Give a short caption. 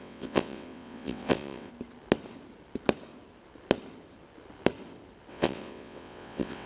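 Fireworks display.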